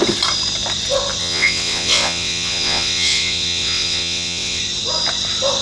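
Steady high-pitched chorus of night insects, crickets and the like, chirring continuously, with a few faint small knocks.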